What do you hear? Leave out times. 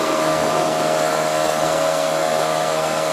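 Mercury 3.3 M two-stroke outboard motor running under way while being run in.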